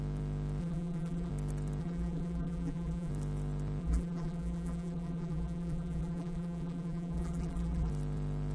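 Steady electrical hum with several fixed tones, the interference of a camera's audio line, over a constant hiss, with scattered faint crackles a few times.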